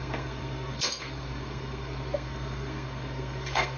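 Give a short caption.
Office-chair parts being handled and set down: about four sharp clacks of hard pieces knocking together.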